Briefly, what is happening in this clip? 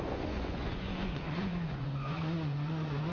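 Citroën DS3 WRC's 1.6-litre turbocharged four-cylinder engine running hard at speed, heard from an onboard camera over a rush of wind and road noise.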